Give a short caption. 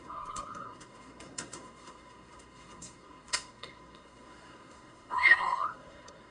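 A cat meowing quietly.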